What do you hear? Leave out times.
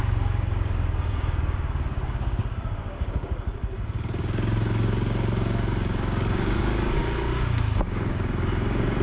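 Honda Super Cub C125's air-cooled single-cylinder engine and exhaust under way while riding.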